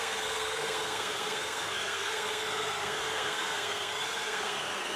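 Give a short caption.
Cordless drill running steadily under load as it bores a hole of about 38 mm through a thick timber offcut.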